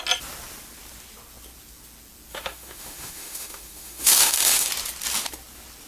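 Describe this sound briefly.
Roland CY-5 cymbal pads being handled and fitted onto their stands.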